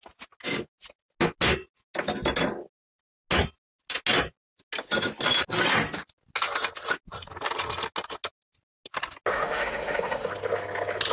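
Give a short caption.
Steel parts and tools clinking and knocking on a metal workbench.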